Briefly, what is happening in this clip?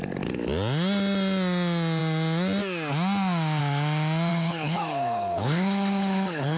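Top-handle two-stroke chainsaw revved up and down several times.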